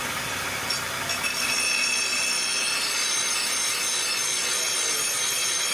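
A steel bar is ground on a belt-driven grinding wheel. The grinding is steady, with several high whining tones above it.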